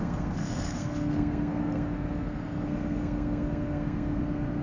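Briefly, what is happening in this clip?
Car ferry's engine running with a steady drone and hum as the ferry pulls away from the slipway.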